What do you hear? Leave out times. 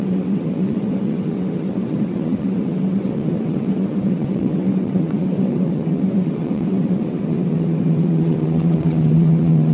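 Airbus A319's CFM56 jet engines and airframe heard from inside the cabin during landing. A steady hum on short final.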